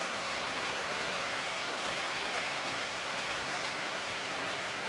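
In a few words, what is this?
model train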